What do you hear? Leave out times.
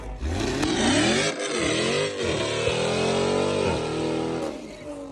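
Dodge Challenger's supercharged V8 revving hard through a burnout, its pitch rising and falling several times over the rasp of spinning, smoking tyres.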